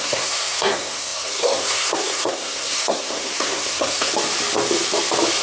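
Coarsely crushed turkey berries frying in hot sesame oil with a steady sizzle, while a perforated metal ladle stirs them and clicks against the metal pot about twice a second.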